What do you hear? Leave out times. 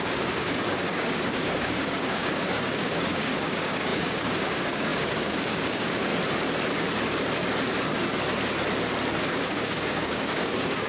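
Rushing mountain stream tumbling over rocks.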